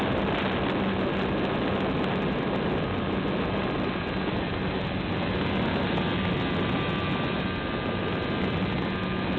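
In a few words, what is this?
wind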